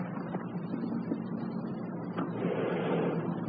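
Steady hiss of an old radio broadcast recording in a pause between lines, with a faint low hum and no distinct sound events.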